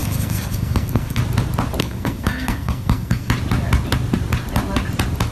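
A hand patting a cat's back in quick, even pats, about five a second, starting about half a second in.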